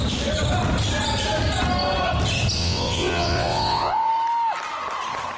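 Sounds of a youth basketball game in a gym: people's voices mixed with a basketball bouncing on the court. A brief, steady high-pitched tone lasts about half a second, about four seconds in.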